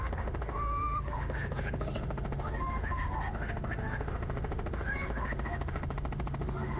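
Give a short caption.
Robinson R44 Raven I helicopter heard from inside the cabin in flight: the steady, loud drone of its six-cylinder Lycoming piston engine and rotors, with a rapid, even pulsing. Voices come through faintly over the noise at times.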